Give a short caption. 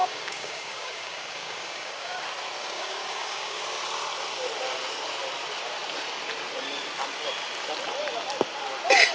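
Steady forest background hiss.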